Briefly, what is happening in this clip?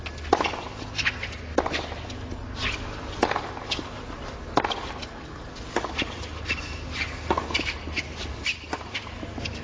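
Tennis ball being struck by racquets and bouncing on a hard court during a long rally.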